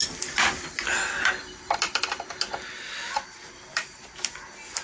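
Small clicks and ticks of a screwdriver working screws in the Eddi solar diverter's sheet-metal case as they are loosened: one sharp click about half a second in, then a run of light, irregular ticks.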